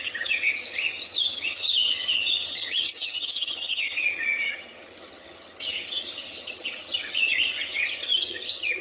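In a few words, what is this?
small motor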